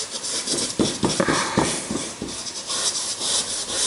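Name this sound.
paintbrush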